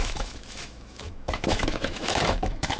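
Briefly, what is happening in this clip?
Plastic wrapping being torn and crinkled as a box of 2018 Finest baseball cards is opened, with a few sharp knocks from handling the cardboard.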